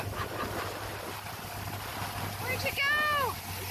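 Suzuki 90 outboard motor running steadily at speed, with water rushing in the boat's wake and wind on the microphone. Near the end comes one drawn-out, high-pitched excited squeal from a person.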